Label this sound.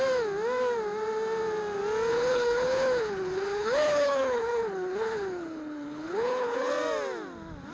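racing drone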